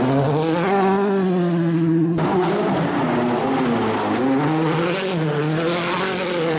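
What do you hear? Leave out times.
World Rally Cars' 1.6-litre turbocharged four-cylinder engines revving hard as the cars pass one after another, the note rising and falling through gear changes and lifts. The sound switches abruptly from one car to the next several times.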